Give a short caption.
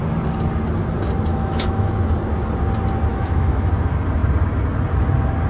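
Steady rumble and rush of a Boeing 777-300ER's GE90 jet engines and airflow, heard inside the cabin.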